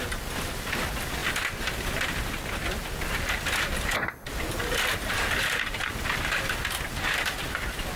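Control rods and plastic players of a Stiga Play Off rod table hockey game clicking and rattling rapidly as the rods are pushed and twisted during play, with the puck knocking against the figures and boards. The sound cuts out briefly a little after three and a half seconds in.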